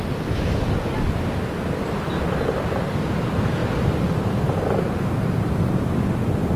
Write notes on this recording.
Waves at "île Percée", Zoom H6